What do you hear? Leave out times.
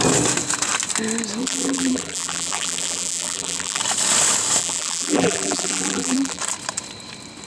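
Plastic bags and bubble-wrap packaging crinkling and rustling as they are rummaged through by hand.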